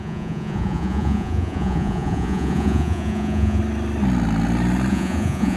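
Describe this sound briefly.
Modified stunt tractor's engine revving up and down again and again as it spins on its rear wheels with the front end lifted.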